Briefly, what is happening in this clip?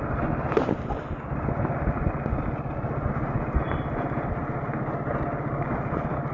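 Motorcycle engine running steadily while riding over a rough dirt and gravel road, with road and wind noise.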